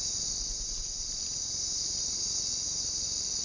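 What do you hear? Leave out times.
Night chorus of rainforest insects: a steady, high-pitched trilling that continues through several clip changes.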